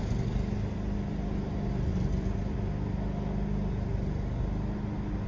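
Steady low mechanical hum with a faint held low tone, unchanging and without any distinct events.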